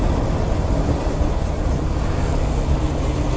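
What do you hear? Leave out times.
Motorcycle riding at road speed: a heavy rush of wind on the microphone.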